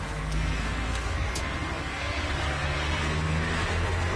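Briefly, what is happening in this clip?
Inside a moving Volkswagen taxi: the car's engine hums low under the road and tyre noise, swelling and easing several times as the car speeds up and slows in traffic.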